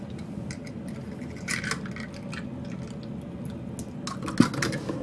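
A plastic Color Changers toy car dipped and moved about in a bowl of water: faint splashes, drips and light knocks. A short cluster comes about two seconds in, and more near the end.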